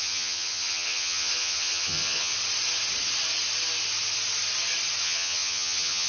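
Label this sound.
hiss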